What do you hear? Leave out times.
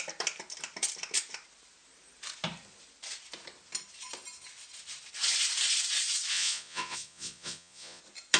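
Hands handling a small stainless steel plate.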